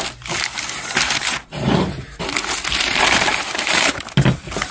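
Newspaper packing paper crinkling and rustling on and off as a plate is unwrapped from it.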